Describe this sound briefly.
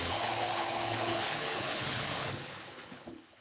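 A 53 mm electric jet drive unit with a big brushless motor, run submerged in a bathtub.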